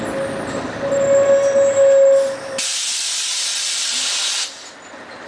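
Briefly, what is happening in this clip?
Cabin noise of a 1996 Scania CN113CLL city bus on the move.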